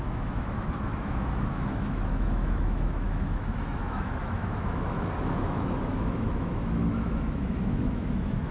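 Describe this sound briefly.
City street traffic: vehicles passing one after another, each swelling and fading, over a steady road hum.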